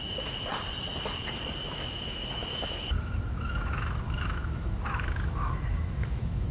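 Steady high-pitched drone of a singing insect with a few faint clicks. It cuts off abruptly a little under three seconds in and gives way to a low, even rumble with a few short wildlife calls over it.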